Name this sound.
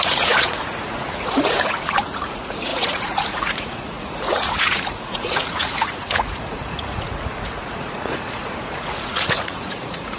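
wading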